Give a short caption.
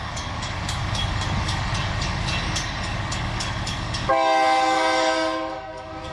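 BNSF diesel freight locomotive's air horn sounding the grade-crossing signal: two long blasts, a short one.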